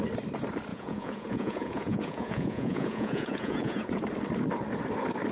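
E-mountain bike rolling slowly over a rocky, grassy trail: tyres crunching on stones and the bike rattling, with a sharper knock a little past one and a half seconds in. Wind rushes on the microphone.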